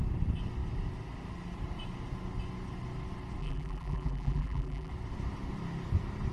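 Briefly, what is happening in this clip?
Motorcycle running at low road speed, heard from the rider's seat as a steady, uneven low rumble.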